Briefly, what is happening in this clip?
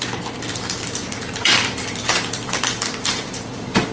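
Trading-card pack wrapper crinkling as it is opened, and cards clicking down on a glass tabletop: scattered rustles and light clicks.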